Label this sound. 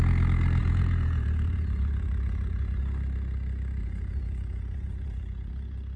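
car engine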